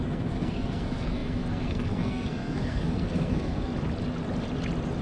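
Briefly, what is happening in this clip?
Fast river current rushing against a small boat's hull.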